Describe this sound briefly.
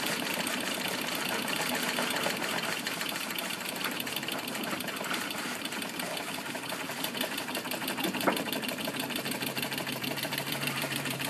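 Weeden No. 14 toy steam engine running, fired by two burners, its cylinder chuffing in a fast, even rhythm with a hiss of steam.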